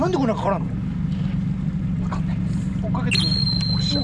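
Small fishing boat's engine idling steadily, a low even hum. About three seconds in, a sudden steady high-pitched tone comes in over it.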